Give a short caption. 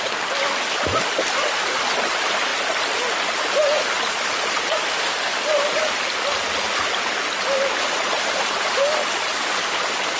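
Water splashing steadily as hands sweep and throw it across a shallow stream, a constant rushing hiss.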